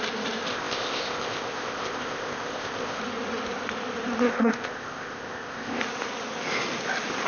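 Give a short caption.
Flies buzzing steadily around a carcass.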